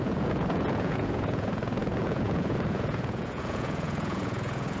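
MV-22 Osprey tiltrotor hovering in helicopter mode: steady rotor and twin turboshaft engine noise.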